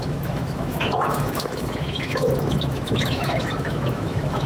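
Water in a mug dripping and splashing lightly as a rubber hose end is held in it, a few small drips and splashes over a quiet background. The water has just been boiled to heat and soften the hose.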